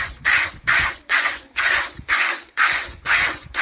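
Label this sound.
footsteps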